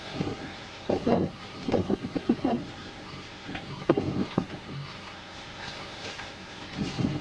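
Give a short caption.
Plastic food bags crinkling as they are handled, over a steady hiss, with indistinct voices and a short laugh.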